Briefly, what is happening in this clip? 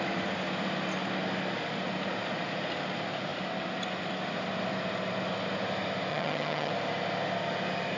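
Case IH Quadtrac 580 tracked tractor's 12.9-litre FPT diesel running steadily under load as it pulls a vertical tillage tool across the field at about 8 mph.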